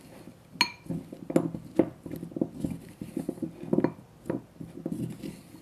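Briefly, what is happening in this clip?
Small fine-mesh strainer being tapped and shaken rapidly to sift powdered sugar over chocolate-coated nuts in a glass bowl.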